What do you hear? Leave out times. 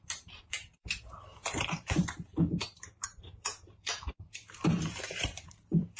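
Gloved hands pulling and stretching a large sheet of braised meat, giving sticky, wet squelches and crackles with sharp clicks at irregular moments, with denser squishy stretches at a few points.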